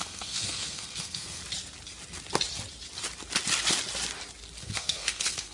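A puppy scrabbling about on plastic sheeting: irregular crinkling and crackling of the plastic under its paws.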